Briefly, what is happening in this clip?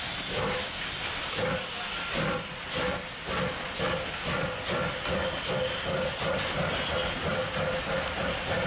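PKP Ty42 2-10-0 steam locomotive hissing steam while standing.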